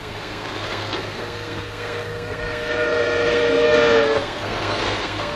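A river steamboat's whistle sounding one long chord of several steady tones that sag slightly in pitch before cutting off, over a steady rushing noise.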